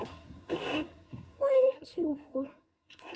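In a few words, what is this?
LEGO bricks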